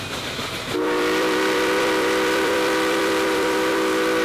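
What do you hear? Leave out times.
Narrow-gauge steam locomotive running along the rails, a steady rush of running noise with wheel-on-rail clatter.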